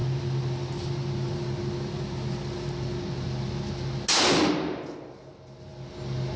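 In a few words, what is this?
rifle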